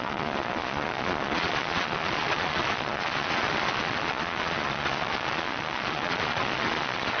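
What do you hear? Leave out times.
Steady rushing of wind and tyre noise from a car driving along a paved road, with wind buffeting the microphone.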